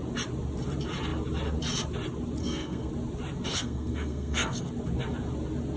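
Broad-tip black marker scratching faintly on paper in short, irregular strokes, about two a second, as an area is filled in with ink.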